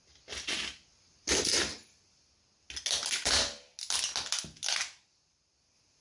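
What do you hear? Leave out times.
Small plastic model train cars cracking and crunching under a sneaker sole, pressed down again and again in short bursts of snapping plastic with brief pauses between.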